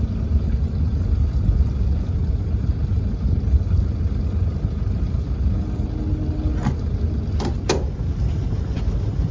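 Limb line being untied from tree branches: a few sharp clicks and knocks between about six and seven and a half seconds in, over a steady low rumble.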